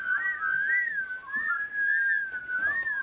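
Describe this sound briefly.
Whistling: one high, wavering whistle that glides up and down around a single pitch.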